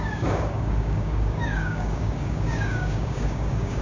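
Three short, high-pitched animal cries, each falling in pitch, about a second apart, over a steady low hum.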